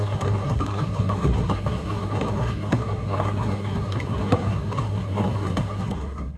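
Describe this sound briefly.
Candy Smart front-loading washing machine tumbling a wash load: the drum motor hums steadily while the wet laundry and suds slosh and click inside the drum.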